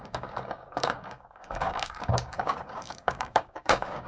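Clear plastic blister tray crinkling and clicking as it is handled and the small plastic accessory pieces are taken out of it, in a string of irregular short clicks and rustles.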